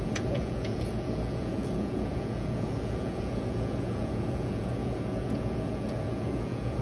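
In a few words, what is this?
machine hum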